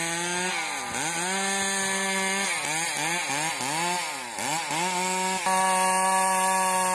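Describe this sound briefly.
Two-stroke chainsaw at high revs cutting logs, its pitch sagging as the chain bites and climbing again as it frees, over several cuts with brief drops in revs between them.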